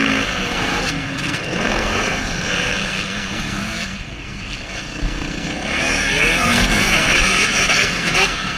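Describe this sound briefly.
Motocross dirt bike engine heard close from the rider's helmet, revving up and falling back over and over as it is ridden hard round the track.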